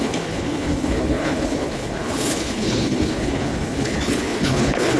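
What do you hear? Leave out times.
Ambience of a large gymnasium during a karate kata, a steady murmur of spectators.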